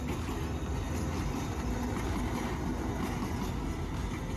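Alsthom diesel-electric locomotive running light engine past at close range, its wheels clacking over the rail joints.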